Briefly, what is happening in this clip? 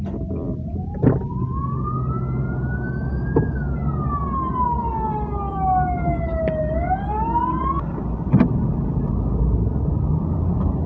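A siren wailing slowly, its pitch falling and rising in long sweeps, heard from inside a car over the low hum of the car's engine.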